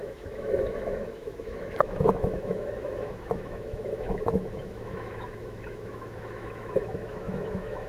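Muffled underwater sound inside a large saltwater aquarium tank, heard through a submerged camera: an uneven low wash of water noise with a handful of sharp clicks scattered through it, and a steady low hum that joins partway through.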